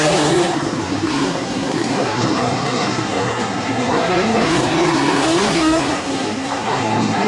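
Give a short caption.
Winged sprint cars' V8 engines running together around the dirt oval, their pitch rising and falling as the cars circle the track.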